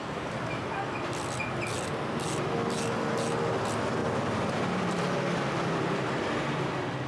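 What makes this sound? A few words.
screwdriver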